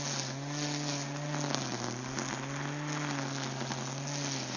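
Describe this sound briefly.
Corded electric string trimmer running.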